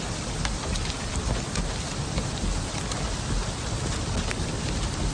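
A heavy rain and hail shower falling steadily, with scattered sharp ticks of individual hailstones striking.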